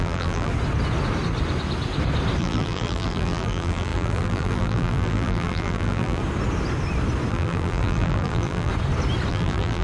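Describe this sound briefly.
Steady low rumble of wind and road noise on the microphone of a camera moving along a country lane.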